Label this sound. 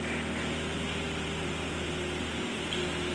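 excavator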